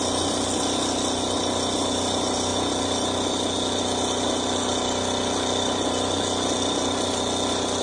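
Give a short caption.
Handheld jackhammer running steadily, breaking up concrete.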